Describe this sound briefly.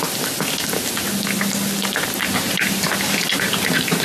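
Domestic cat chewing a baby rabbit: faint, irregular wet clicks and crunches of flesh and small bones.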